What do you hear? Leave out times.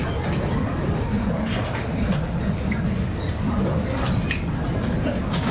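Gym room noise: a steady low rumble with scattered sharp clicks and clanks, and faint voices underneath.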